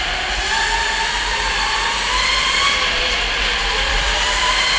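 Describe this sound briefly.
Electric go-kart motor whining under load.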